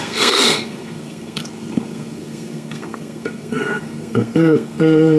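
Small plastic model-kit parts being handled, with a few faint clicks, and a short breathy noise about half a second in. Near the end comes a man's voice in a low, drawn-out hum.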